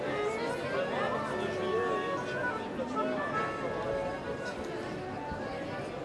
Saint-Gilles, Belgium - The Accordion player in the market
The busker in the market street, playing accordion. Audio Technica BP4029 and FOSTEX FR-2LE.
Région de Bruxelles-Capitale - Brussels Hoofdstedelijk Gewest, België - Belgique - Belgien, European Union, 20 June